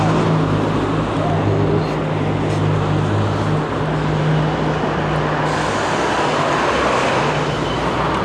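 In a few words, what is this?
traffic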